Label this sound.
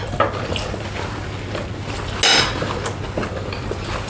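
cutlery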